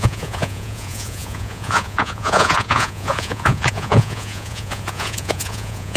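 Sharp clicks and knocks of a plastic electric crepe maker being handled, dipped in and lifted out of its batter dish, with a quick cluster of clattering taps in the middle and a few single clicks before and after. A low steady hum runs underneath.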